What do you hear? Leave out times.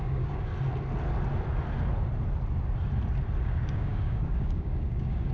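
Steady wind rush and low rumble on the action-camera microphone from a road bike riding at speed.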